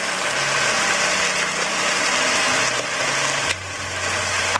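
Chicken pieces and vegetables sizzling in a pot on a gas stove: a loud steady hiss with a low hum under it, dropping to a quieter sizzle about three and a half seconds in.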